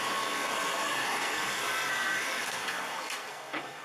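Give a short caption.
Electric heat gun blowing steadily, a rushing airflow with a high motor whine, used to warm dried contact adhesive on PVC tarpaulin.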